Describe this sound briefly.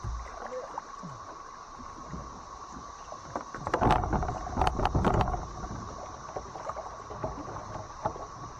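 Small boat being paddled through shallow, rocky river water.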